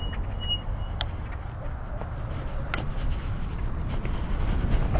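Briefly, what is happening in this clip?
Wind buffeting the microphone while riding a Jackrabbit micro e-bike.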